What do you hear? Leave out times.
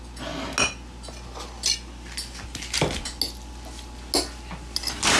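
Metal kitchen utensils and stainless steel pots clattering: irregular sharp clinks and knocks.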